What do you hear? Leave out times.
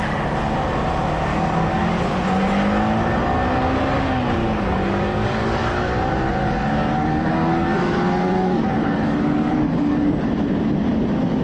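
Yamaha R15M motorcycle's single-cylinder engine under way, its pitch climbing and dropping back several times as the throttle opens and closes.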